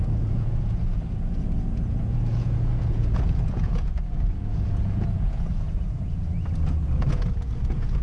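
Suzuki Grand Vitara's engine running under load, heard from inside the cabin, with a steady low drone whose pitch drifts slightly as the revs change. Scattered knocks and rattles come from the car bouncing over the rough track, clustered about a third of the way in and again past the middle.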